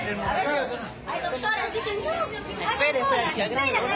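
People's voices talking, indistinct chatter with no clear words.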